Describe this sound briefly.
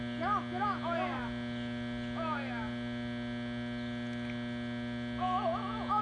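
Loud steady electrical hum with many evenly spaced overtones, which the uploader blames on a broken generator.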